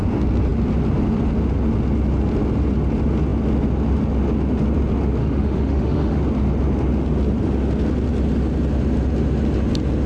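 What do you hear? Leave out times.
Steady drone of a Bombardier Q400's Pratt & Whitney PW150A turboprop engine and six-blade propeller, heard inside the cabin beside the left engine, as the aircraft rolls along the runway after touchdown. The noise is deep and constant throughout.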